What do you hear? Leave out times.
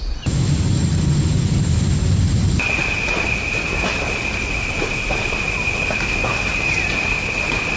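Spliced nature ambience: small birds chirping and calling, alternating with stretches of a steady, high-pitched insect drone. The sound changes abruptly several times.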